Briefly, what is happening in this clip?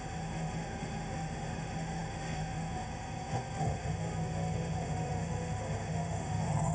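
Volvo semi-truck's diesel engine idling steadily, heard from the chassis behind the cab.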